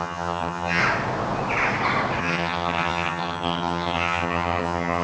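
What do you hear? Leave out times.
Woodland ambience.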